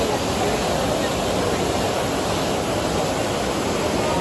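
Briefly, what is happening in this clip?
Trevi Fountain's water cascading over the rock basin: a steady rush of falling and splashing water, with the chatter of a crowd of voices mixed in.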